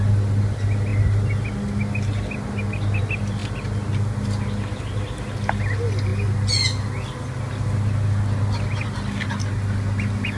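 Ducklings peeping in small, repeated high chirps, with one louder call about halfway through, over a steady low hum.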